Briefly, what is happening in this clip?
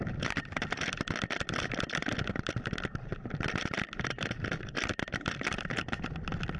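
Mountain bike ridden fast on a dirt trail: wind buffeting the action camera's microphone gives a steady low rumble.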